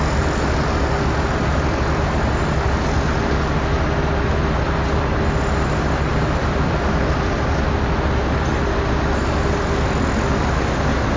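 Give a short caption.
Heavy diesel engine of a mobile crane running steadily: a loud, even low drone that holds throughout.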